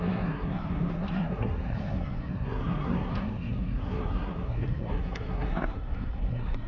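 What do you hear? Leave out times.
Wind rushing over an action camera's microphone on a cyclocross bike at riding speed, a steady loud rumble.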